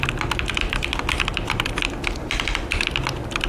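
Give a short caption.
Rapid continuous typing on a Geonworks Frog mechanical keyboard: lubed Epsilon linear switches in an aluminum plate, with CRP keycaps clacking as the keys bottom out in a dense stream of sharp keystrokes.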